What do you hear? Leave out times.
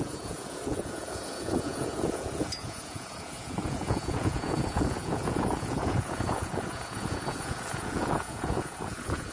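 Steady high-pitched whine of aircraft turbine noise on an airport apron, with an uneven low rumble that comes and goes.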